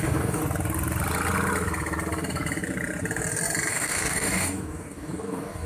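Many small motorcycle engines revving and pulling away together as a crowd of motorbikes crosses the railway tracks. A high hiss over them cuts off suddenly about four and a half seconds in.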